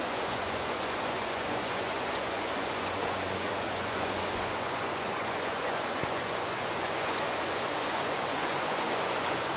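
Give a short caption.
Steady, even rush of a flooded river running high and fast, swollen by a water release from the dam upstream.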